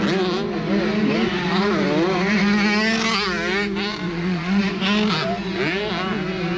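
Two-stroke 125cc motocross bikes revving, their pitch rising and falling again and again as they labour through heavy mud, over a steady low hum.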